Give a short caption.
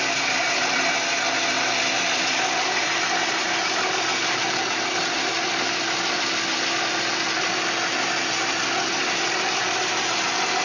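Metal lathe running steadily with its gears whining, several constant tones over a mechanical hum, while the tool takes a turning pass along a long bar.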